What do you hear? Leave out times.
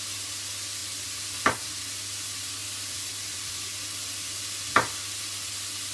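Onions and peppers sizzling steadily in a frying pan, with about six short, sharp knocks of a knife against a wooden chopping board as the peel is cut from an orange.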